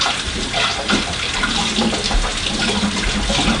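Kitchen tap running: a steady hiss of water.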